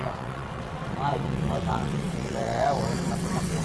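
Outdoor street noise with a steady low engine hum that becomes stronger about halfway through, under faint, indistinct voices.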